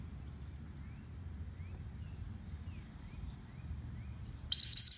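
A loud, high, steady whistle lasting about half a second near the end, over a low steady rumble and a few faint high chirps.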